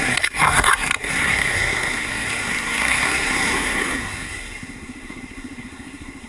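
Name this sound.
motorcycle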